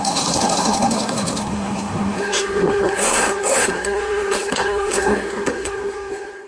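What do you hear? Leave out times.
Sewing machine running.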